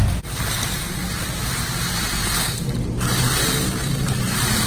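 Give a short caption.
Crushed Oreo biscuit crumbs poured from a plastic bag into a ceramic bowl.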